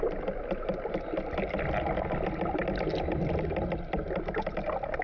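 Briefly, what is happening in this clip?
Muffled water sloshing and bubbling picked up by a camera in a waterproof housing held underwater.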